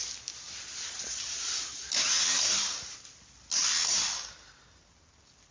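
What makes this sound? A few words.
starter motor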